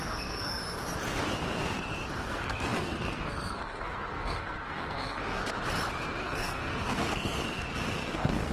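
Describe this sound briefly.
Wind rushing over an action camera mounted on a Parkzone Radian electric glider as it glides.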